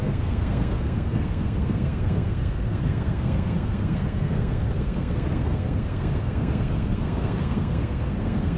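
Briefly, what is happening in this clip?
Steady low rumble of wind buffeting the microphone of a moving vehicle, mixed with road noise, unchanging throughout.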